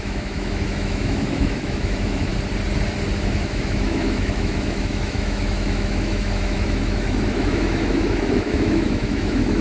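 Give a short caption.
A diesel truck engine idling steadily, with a few brief knocks.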